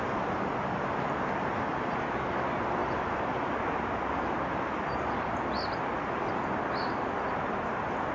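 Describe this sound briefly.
Steady outdoor rumble of distant engines and traffic, with a low drone underneath that holds level throughout.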